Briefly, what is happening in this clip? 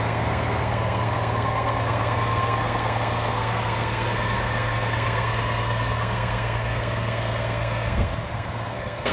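Scania P-series truck's diesel engine idling steadily, heard close up in the open engine bay.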